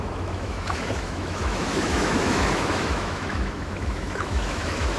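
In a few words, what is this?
ocean waves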